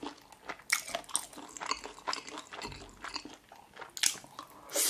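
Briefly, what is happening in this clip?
Close-miked wet chewing of spicy boneless chicken feet: many small sticky clicks and smacks of the mouth in quick succession.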